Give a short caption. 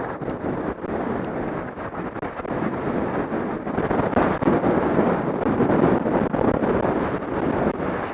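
Wind rushing over a helmet-mounted camera's microphone during a fast ski descent, mixed with the hiss and scrape of Atomic Theory skis on packed snow.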